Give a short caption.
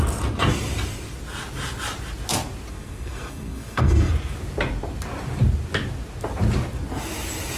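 Scattered clunks and light scrapes of a steel front spindle being handled and set onto the control arms' ball joint studs, about eight knocks at uneven spacing.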